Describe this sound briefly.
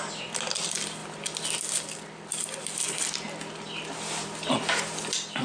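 The plastic sleeve of a freeze pop crinkling, with small clicking mouth sounds as the ice pop is sucked, and breathing in between.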